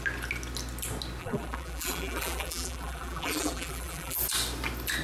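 Wet eating sounds: scattered short squishes, smacks and clicks of someone eating sauce-coated seafood.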